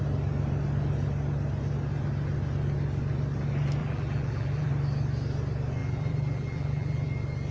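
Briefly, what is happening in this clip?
Low, steady engine hum from a motor vehicle, slowly fading.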